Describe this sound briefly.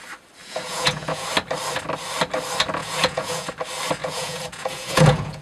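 Rapid, even rasping strokes of a CPM Cru-Wear knife blade (Bark River Wilderness Explorer) cutting through rope on a weighted edge-retention test rig.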